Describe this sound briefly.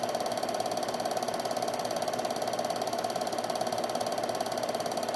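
Film projector running.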